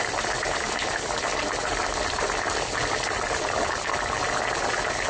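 Pot of beef and seaweed soup at a rolling boil: steady bubbling with many small pops.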